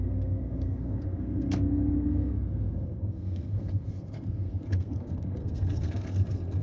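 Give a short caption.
Car interior noise while driving: a steady engine and tyre hum.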